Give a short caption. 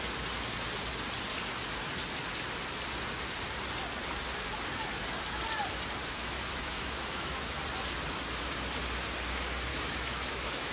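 Torrential rain pouring down steadily in a dense, even hiss on pavement and trees, black-rainstorm intensity.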